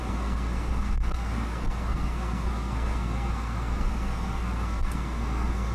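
Steady low mechanical hum and rumble, with one dull thump about a second in.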